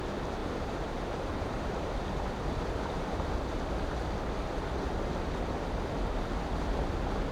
Recording of trains on "Red Bridge" in Bratislava, at this location railway line leads through city forest. Passenger train, freight trains.
Bratislavský kraj, Slovensko, 25 December 2020, 21:34